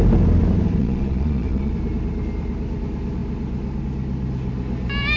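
An engine idling with a steady, deep rumble that eases slightly in level. Near the end a cat meows once over it.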